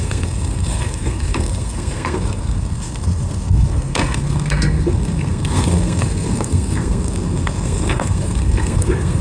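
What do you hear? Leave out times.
Fat from a grilling milkfish (bangus) dripping onto burning charcoal, sizzling steadily with scattered sharp crackles and pops; the dripping fat is flaring the coals.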